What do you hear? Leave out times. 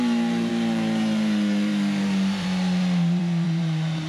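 Kawasaki ZX-10RR's inline-four engine running at high revs on a chassis dyno through an Arrow full-titanium race exhaust, with three brief gear changes cutting into the note from the quickshifter and auto-blipper being tuned.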